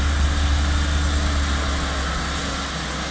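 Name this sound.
farm machinery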